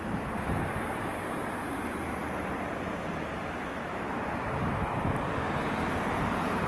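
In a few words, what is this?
ambulance siren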